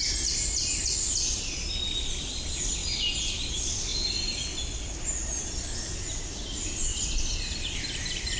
Montigny-le-Tilleul, Belgique - Birds in the forest
Lot of juvenile Great Tit, anxious Great Spotted Woodpecker (tip... tip... tip...), Common Chaffinch.